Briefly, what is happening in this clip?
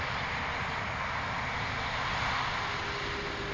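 New Holland tractor towing a baler on a road, its engine running with a steady drone that grows louder as it comes close and passes.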